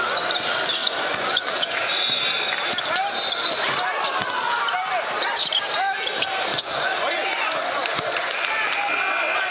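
Live basketball game sound in a gym: many overlapping voices of players and spectators calling and chattering, with a basketball bouncing on the hardwood floor and sharp knocks about one and a half seconds in and again about six and a half seconds in.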